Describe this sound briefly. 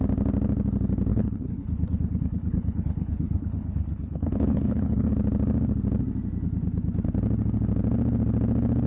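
Triumph Scrambler 1200 XC's 1200 cc parallel-twin engine running at low revs while riding slowly, with a few short louder stretches as the throttle is opened.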